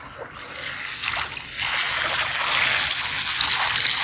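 Irrigation water running through a field channel: a steady rushing hiss that grows louder about a second in.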